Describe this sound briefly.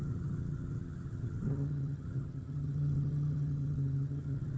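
BMW E36 318is four-cylinder engine heard from inside the cabin, revs climbing and falling repeatedly through gear changes as the car is driven on track.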